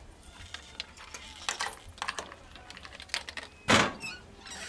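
Irregular sharp clicks and taps, with one louder knock about four seconds in.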